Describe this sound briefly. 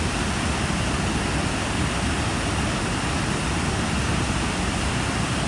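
The American Falls at Niagara: a steady, unbroken rush of water plunging over the falls.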